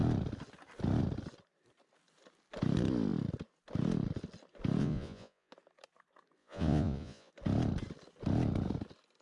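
Two-stroke chainsaw being pull-started cold after priming. About eight quick yanks of the recoil starter cord each crank the engine over in a short whirring burst, and it does not catch.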